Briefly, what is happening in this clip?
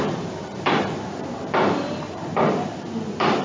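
Steady background knocking.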